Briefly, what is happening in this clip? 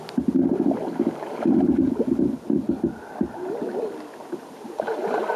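Water splashing and gurgling right at a waterproof camera on a kayak's front deck as the kayak is paddled, in several irregular bursts with sharp slaps of water.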